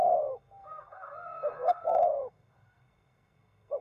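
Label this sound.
spotted dove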